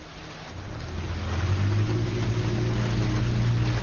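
A low, steady drone from the film soundtrack swells in about a second in and holds over a faint hiss.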